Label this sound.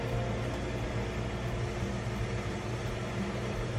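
pan lid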